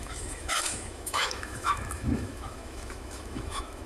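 A leashed young dog giving a few short yelps, the first about a second in the loudest, with fainter ones spread through the rest.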